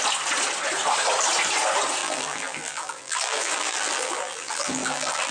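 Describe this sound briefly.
Shallow water splashing and sloshing around rubber boots as people wade through a narrow underground tunnel.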